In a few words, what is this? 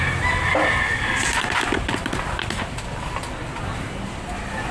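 rooster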